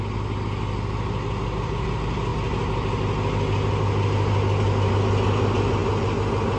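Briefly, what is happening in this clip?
Two SRT Alsthom diesel-electric locomotives pulling express parcel train 985 away from the platform.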